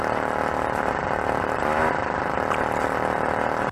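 An engine running steadily, with a brief wavering in pitch about two seconds in; it cuts off abruptly near the end.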